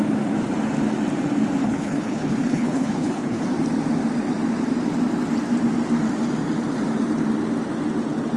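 River water flowing and swirling along a rocky shore, with a steady low motor hum underneath.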